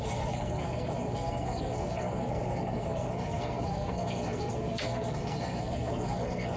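Steady low hum of aquarium equipment running, with faint water trickling, and a single light click about four and a half seconds in.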